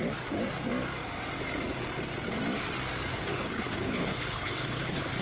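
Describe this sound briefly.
Dirt bike engine revving up and down continuously as it is ridden hard along an off-road trail, heard from on the bike.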